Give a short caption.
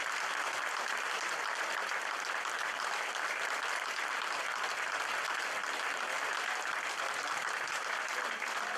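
Theatre audience applauding.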